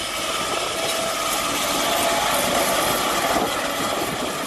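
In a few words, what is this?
diesel locomotive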